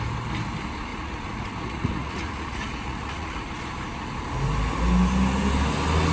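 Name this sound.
garbage truck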